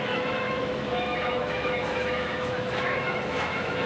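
Busy street sound with people's voices, over a steady hum that holds one pitch throughout.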